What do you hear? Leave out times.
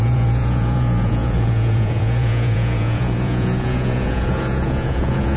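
Snowmobile engine running under way.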